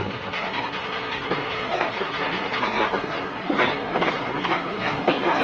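A brush scrubbing and dabbing paint on a board, a run of irregular scratchy strokes that grow sharper and more frequent from about halfway in.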